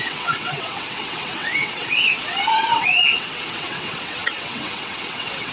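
Steady splashing hiss of a curtain fountain, water pouring from a mushroom-shaped canopy into a shallow pool. About one and a half seconds in, a short run of high chirping sounds rises above the water for about a second and a half.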